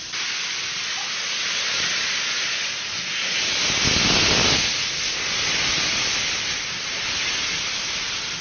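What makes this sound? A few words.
steam train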